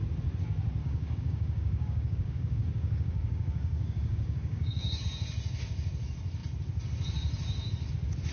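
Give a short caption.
Steady low rumble of idling motorcycles and road traffic.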